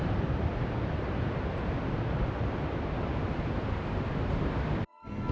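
Steady rushing of the Niagara River's white-water rapids, an even wash of noise that cuts off suddenly about four and a half seconds in.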